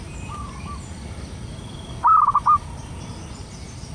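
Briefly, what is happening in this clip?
Zebra dove (perkutut) cooing.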